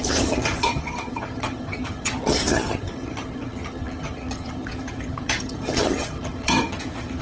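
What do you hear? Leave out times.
Spoon and chopsticks clinking and scraping in a black pot of seaweed soup with rice, in scattered, irregular clinks, the sharpest ones late on.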